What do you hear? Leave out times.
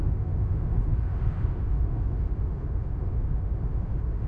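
A car driving at road speed, heard from inside the cabin: a steady low rumble of road and engine noise.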